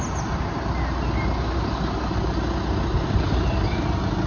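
Steady low rumble of distant road traffic, with a few faint bird chirps.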